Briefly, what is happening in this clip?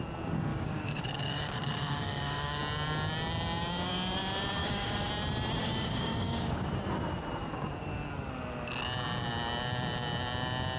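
A vehicle engine running, its pitch rising and falling several times as it speeds up and slows down, with a noisy rush underneath.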